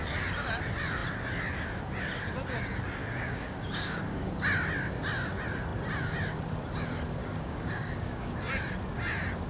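A bird calling over and over in short calls, two or three a second, over a steady low background hum.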